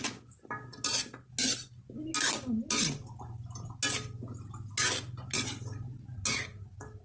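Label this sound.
wok spatula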